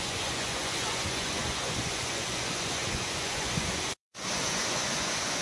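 Tall waterfall plunging onto rocks: a steady rush of falling water. The sound cuts out for a moment about four seconds in.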